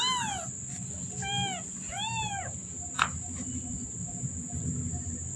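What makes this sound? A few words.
kitten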